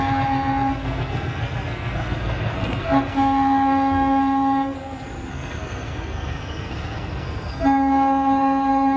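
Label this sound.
diesel locomotive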